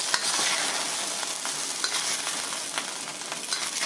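Oil sizzling in a hot wok as stir-fried chicken is scooped out with a metal wok spatula, with a few clicks and scrapes of the spatula against the pan. The sizzle eases off toward the end as the wok empties.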